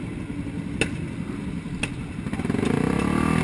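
Sport motorcycle engines idling, with two sharp clacks about a second apart; from about halfway one engine revs up and back down, the loudest part.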